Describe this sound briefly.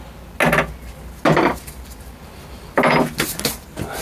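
Workshop handling sounds: several sharp knocks and clicks of parts and tools being picked up and set down, with two longer stretches of rustling in between.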